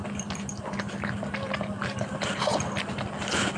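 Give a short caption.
Close-up eating sounds of instant noodles: soft chewing, and a metal fork clinking and scraping on a glass plate.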